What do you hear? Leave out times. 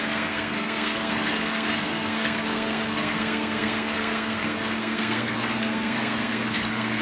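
Fully automatic horizontal hydraulic baling press running.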